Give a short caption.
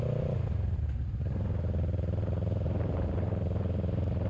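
Motorcycle engine running steadily while under way.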